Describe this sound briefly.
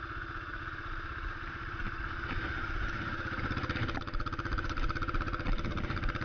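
Sport quad's engine idling steadily, with scattered knocks and bumps as the ATV is wrestled and tips over on a steep sand slope.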